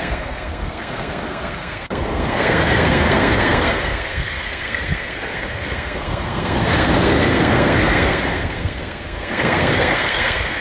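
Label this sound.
ocean waves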